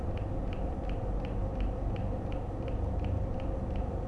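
A faint, regular light ticking, about four ticks a second, over a steady low background hum.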